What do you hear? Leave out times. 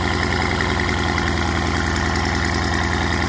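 Mercedes E63 AMG's 5.5-litre M157 biturbo V8.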